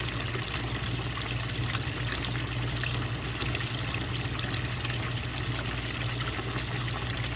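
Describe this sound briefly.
Small garden pond waterfall: water trickling and pouring steadily over stacked stones into the pond.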